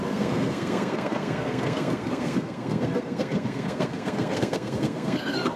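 Amusement park ride car rolling along its track, a loud steady rumble with clattering, and a brief squeal about five seconds in.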